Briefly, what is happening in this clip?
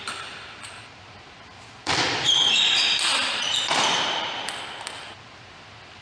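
Table tennis rallies: the plastic ball clicking in quick alternation off the rubber of the bats and the table top, each hit ringing briefly. The hits come in several runs, with short quiet pauses between the rallies.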